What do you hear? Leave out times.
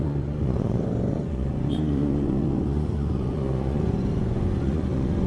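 Motorcycle engines running as a group of sport bikes rolls along slowly.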